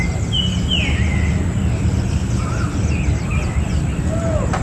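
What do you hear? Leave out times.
Outdoor evening ambience with birds calling.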